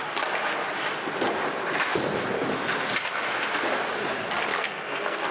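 Ice hockey in play: skate blades scraping across the ice and repeated sharp clacks of sticks and puck, over a steady din of arena noise.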